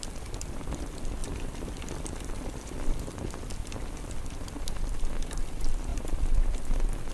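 Wood campfire burning, with sharp crackles and pops at irregular moments over a low rushing rumble.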